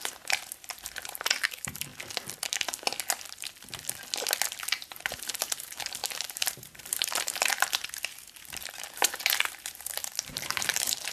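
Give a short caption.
Thick, wet slime mixed with small foam balls being kneaded and stretched by hand.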